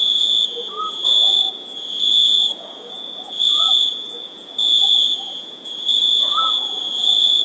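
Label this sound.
cricket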